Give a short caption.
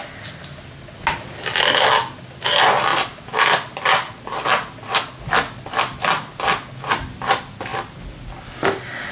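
Palette knife scraping glass bead gel across heavyweight paper: a gritty scrape with each stroke, the beads sounding almost like sand in paint.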